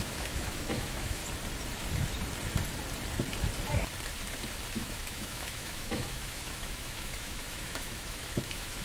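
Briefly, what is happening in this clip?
Steady water noise with small scattered plops and splashes from the surface of a koi pond.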